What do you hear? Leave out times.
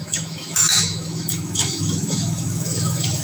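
Close-up eating sounds: chewing and lip smacking in irregular sharp clicks.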